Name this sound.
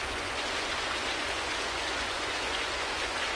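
rain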